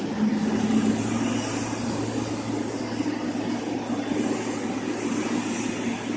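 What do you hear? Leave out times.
Steady low hum and rumble from a Boeing 777 airliner being towed by its pushback tug.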